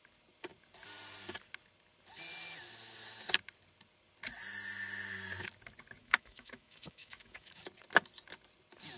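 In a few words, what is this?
cordless drill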